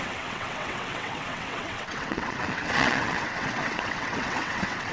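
Water splashing and churning from milkfish thrashing in a harvest net, with a louder surge of splashing about three seconds in.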